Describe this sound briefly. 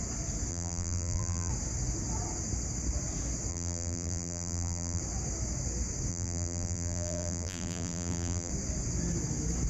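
Crickets singing in a steady, unbroken high-pitched chorus.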